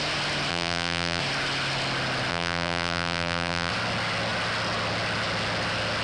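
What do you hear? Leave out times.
Rare Bear's Wright R-3350 radial engine and propeller running at high power on a ground run, very loud and steady.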